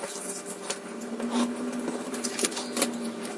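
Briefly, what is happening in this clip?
Paper rustling and sliding on a tabletop as book pages are picked up, moved and folded by hand, with scattered light taps and scrapes, over a faint steady hum.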